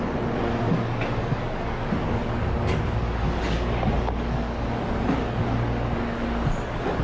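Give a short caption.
Standing electric commuter train humming steadily from its onboard equipment, a low hum with fainter higher overtones that swells and eases a few times.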